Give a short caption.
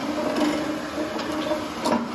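Felder FD250 mortiser cutting a square mortise with a hollow chisel and auger bit: the motor hums steadily as the chisel is levered down into the wood again and again.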